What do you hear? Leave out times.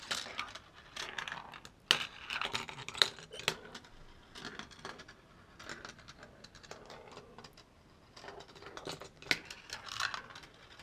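Marbles running through a Gravitrax marble run on plastic track pieces and metal rails.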